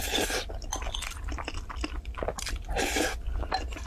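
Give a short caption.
Close-miked eating sounds: a person chewing and biting spoonfuls of fried rice, with a metal spoon clinking and scraping against a glass bowl.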